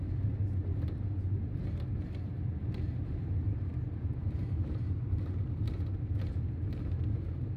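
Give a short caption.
Steady road and engine rumble of a car driving at speed, heard from inside the cabin.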